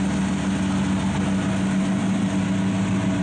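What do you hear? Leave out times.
Kubota rice combine harvester's diesel engine running steadily with a constant hum.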